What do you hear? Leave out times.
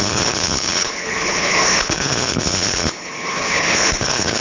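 MIG welder arc crackling and hissing as a plug weld is filled on thin-gauge steel sheet metal, the weld started in the centre of the drilled hole and run round in a circle.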